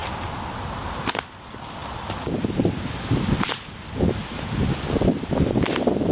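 A 2.3-metre brown leather cattle whip cracking three times, a little over two seconds apart, each crack sharp and sudden.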